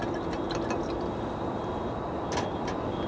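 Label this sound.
cookware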